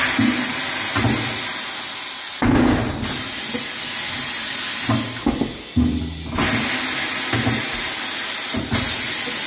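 Air hissing in long steady stretches at an ATV mud tire on a manual tire changer, broken by short pauses. A loud sharp knock comes about two and a half seconds in, with lighter clunks as the tire and rim are worked. It stops abruptly near the end.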